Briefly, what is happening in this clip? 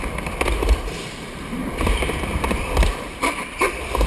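Skateboard wheels rolling over wooden skatepark ramps, a steady rumble broken again and again by short knocks and clacks of the board and trucks.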